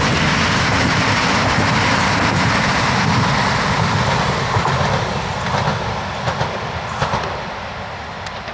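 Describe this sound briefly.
ED78 electric multiple unit passing on the line.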